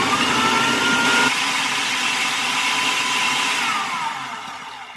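Electric food processor grinding rolled oats into flour: the motor starts suddenly with a whine that rises at once, runs steadily, then slows with a falling whine and stops near the end.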